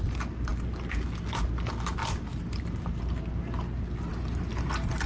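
Wet hands handling pieces of raw fish in a stainless steel bowl: soft wet squelching with scattered small clicks and taps against the bowl.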